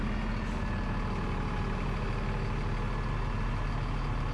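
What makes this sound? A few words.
truck engine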